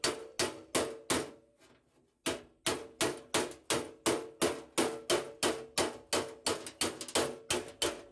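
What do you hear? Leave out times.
Hammer beating on bent sheet steel, straightening it with hammer and dolly.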